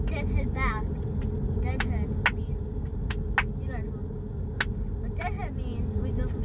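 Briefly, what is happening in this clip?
Steady low road and engine rumble of a moving car, heard from inside the cabin, with sharp clicks now and then over it.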